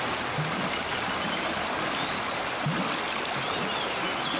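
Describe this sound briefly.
Shallow river water flowing steadily over stones.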